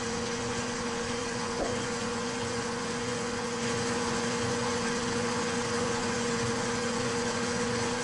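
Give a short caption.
Steady machine hum in a bakery kitchen, with crackly rustling and light clinks as cocoa powder is poured from a paper bag into a stainless steel mixing bowl.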